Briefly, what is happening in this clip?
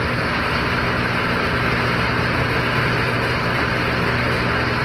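A steady, unchanging mechanical hum over an even hiss, with no breaks or changes.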